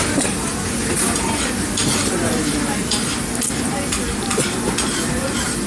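Restaurant room noise: a steady hiss with scattered short, sharp clicks every second or so.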